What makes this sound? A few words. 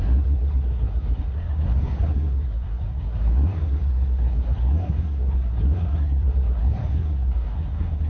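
motorcycle engine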